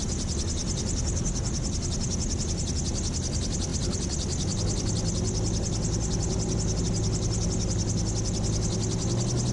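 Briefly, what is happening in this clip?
MT-03 gyrocopter in flight: steady engine and rotor drone with wind rush over the open cockpit.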